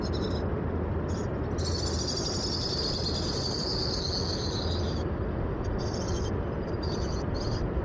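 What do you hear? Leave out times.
Insect trilling high-pitched in rapid pulses.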